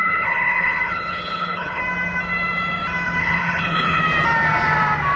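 Dutch ambulance two-tone siren, switching between a high and a low note about every two-thirds of a second over the low hum of the vehicle. About four seconds in, its pitch falls as the ambulance drives past.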